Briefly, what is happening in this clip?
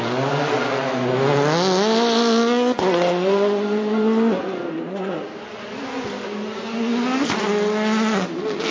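Hyundai i20 WRC rally car's turbocharged 1.6-litre four-cylinder engine revving hard, its pitch swinging up and down and climbing through the gears with a sharp drop at each upshift.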